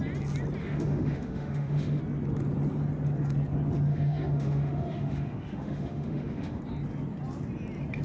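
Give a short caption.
A Boeing B-29 Superfortress's four Wright R-3350 radial engines droning as the bomber flies low past.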